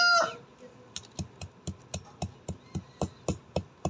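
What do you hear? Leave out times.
Chickens pecking grain off hard dirt ground.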